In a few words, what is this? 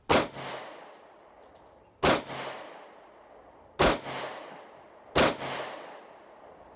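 pistol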